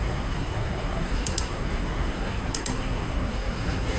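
Two quick double clicks of a computer mouse, about a second and a half apart, over faint room tone.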